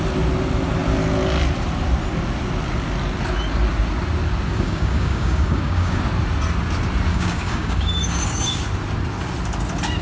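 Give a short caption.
Diesel city buses running through a bus terminal, their engines steady and low under road traffic noise.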